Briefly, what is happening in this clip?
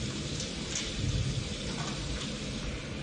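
Tap water running steadily into a washbasin while hands are rubbed together with soap.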